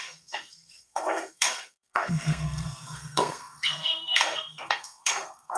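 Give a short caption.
Steel spoon scraping and knocking against a nonstick frying pan while stirring chopped onions in oil.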